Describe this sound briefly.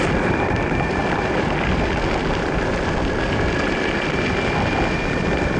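Electric longboard riding over a gravel track.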